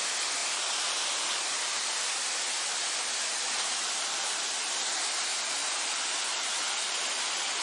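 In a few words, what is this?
waterfall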